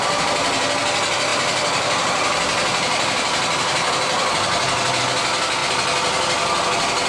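A motor-driven machine running steadily with a constant hiss and a faint hum, unchanging throughout.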